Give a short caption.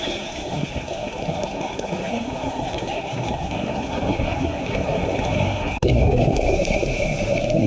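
Muffled underwater sound of scuba breathing through a regulator.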